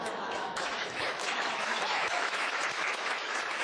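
Audience laughing, breaking into steady applause about a second in.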